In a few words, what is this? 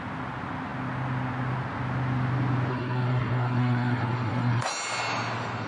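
pistol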